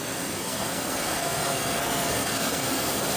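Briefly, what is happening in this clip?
Milltronics CNC mill face-milling cast iron: a steady mix of cutting noise and spindle hum as the face mill's inserts chip through the iron.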